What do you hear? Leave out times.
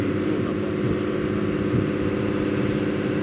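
Small ferry boat's engine running steadily under way.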